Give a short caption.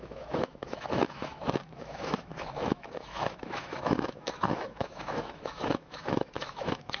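Soft white ice (freezer frost) being bitten and chewed: a continuous run of crisp, irregular crunches and crackles.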